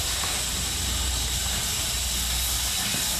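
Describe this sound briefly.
Norfolk and Western No. 475, a 4-8-0 steam locomotive, running tender-first toward and past, its steam hiss growing steadily louder as it nears.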